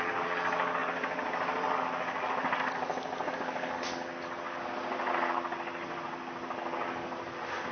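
Steady low mechanical hum, with a rushing noise that swells and fades several times.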